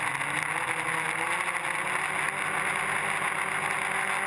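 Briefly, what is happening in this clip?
Gaui 330X quadcopter's electric motors and propellers whirring in flight, heard from a camera mounted on the craft. The pitch keeps wavering up and down as the throttle changes.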